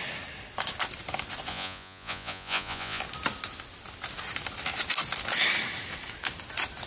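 Small plastic Lego bricks and a Lego chain clicking and rattling as they are handled and pressed onto the boat model's hull: scattered light clicks, with one sharper click a little over two-thirds of the way through.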